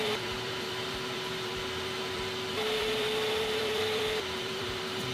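Bissell BarkBath portable dog bath suction motors running, the recording switching abruptly back and forth between two units three times. A louder one with a higher steady hum alternates with a quieter one with a lower hum; the quieter one is the BarkBath QT.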